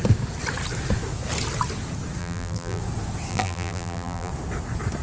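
Light splashing and sloshing of pool water as a dog paws at it, with a few faint ticks.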